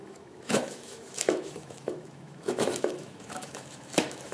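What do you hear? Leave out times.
A folding pocket knife slitting open a cardboard box, with cardboard and tape scraping, crinkling and tearing.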